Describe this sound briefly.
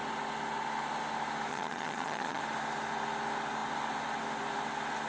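Semi-truck idling at the open cab door: an even, steady engine hum.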